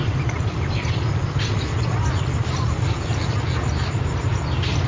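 Background noise: a steady low hum with faint, scattered chirps above it.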